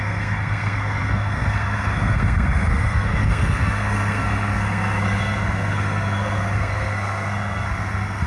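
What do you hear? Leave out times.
International Harvester 5488 tractor's six-cylinder diesel engine running steadily under load while pulling a strip-till bar and fertilizer tank.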